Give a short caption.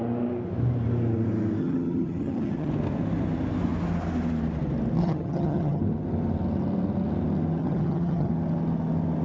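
Vintage car engines idling.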